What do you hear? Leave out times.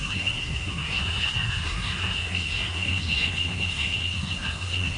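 Night ambience of crickets trilling steadily in chorus.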